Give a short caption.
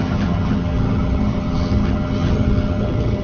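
Inside a moving tram (light rail car): steady rumble of the wheels on street track with a humming traction motor drive.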